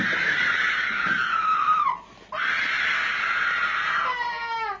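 A young woman screaming: two long, high screams, each trailing down in pitch at its end, then a shorter wail that falls away near the end. This is the violent reaction she shows while held down during an exorcism session.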